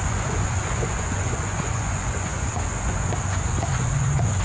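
Insects chirring steadily in a high, unbroken tone, over a low hum, with a few faint sharp knocks in the second half.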